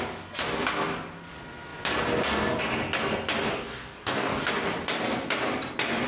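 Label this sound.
hammer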